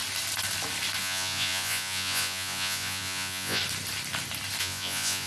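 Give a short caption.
Diced boiled potatoes sizzling in hot ghee with spices in a nonstick kadhai, stirred with a wooden spatula.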